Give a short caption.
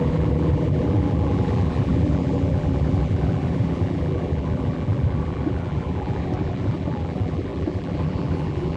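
A 2009 NABI 416.15 transit bus's Caterpillar C13 inline-six diesel heard from inside the cabin.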